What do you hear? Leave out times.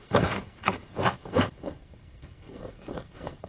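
Coconut halves scraped on a hand coconut scraper.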